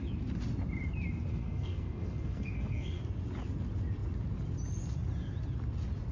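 A steady low rumble of outdoor noise, with a few short, high bird chirps scattered through it, several in the first half and two higher ones near the end.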